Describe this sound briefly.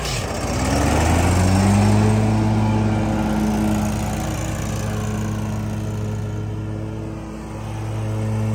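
Exmark commercial mower engines.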